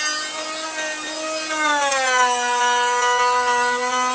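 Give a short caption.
Handheld electric wood router running and cutting along a wooden frame.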